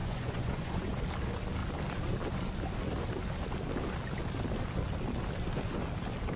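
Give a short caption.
Steady, unchanging rushing noise like heavy rain or a white-noise track, with a stronger low rumble underneath. It is the masking layer of a subliminal audio.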